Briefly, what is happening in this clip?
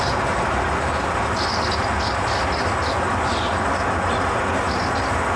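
Outdoor field ambience: a steady low rumble with irregular short bursts of high chirping.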